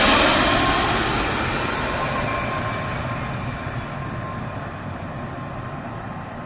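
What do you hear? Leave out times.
Twin-engine jet airliner on final approach, just past overhead.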